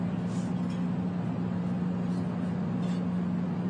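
Airplane cabin noise on an audio recording played back in court: a steady, unbroken rush of engine and air noise with a constant low hum.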